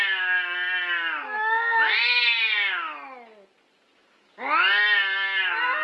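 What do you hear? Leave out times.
Two domestic cats in a face-off, yowling at each other in long, wavering, drawn-out calls that overlap.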